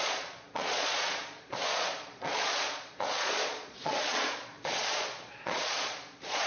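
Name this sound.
broom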